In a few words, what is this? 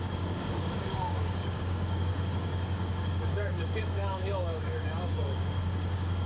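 diesel locomotive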